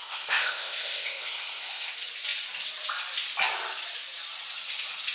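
Water running from a kitchen tap in a steady hiss, with a few brief louder sounds over it.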